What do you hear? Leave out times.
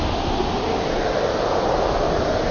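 Blizzard wind blowing hard and steadily: a dense rushing noise with no whistle or gusting breaks.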